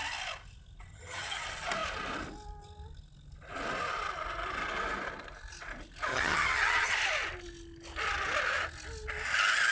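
Radio-controlled RC4WD Trailfinder 2 scale crawler's electric motor and geared drivetrain whining in short stop-start bursts as it climbs, with its tyres scrabbling on loose rock.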